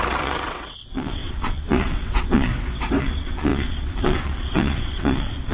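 A small engine running with a low hum. It cuts out briefly about half a second in, then runs on with a regular knock, somewhat under two beats a second.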